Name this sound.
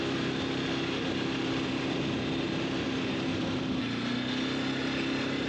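vehicle engine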